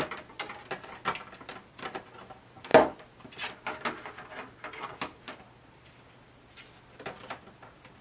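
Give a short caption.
Handling noise: irregular clicks, taps and light rustles as a power-switch cable is worked through a vent hole in a 3D-printed plastic case lid.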